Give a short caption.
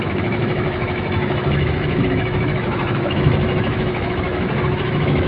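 A boat's engine running steadily at a constant speed, with a steady hum.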